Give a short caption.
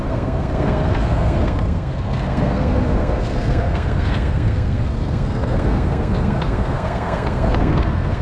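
Wind buffeting the microphone of a camera on a moving bicycle, over city street noise.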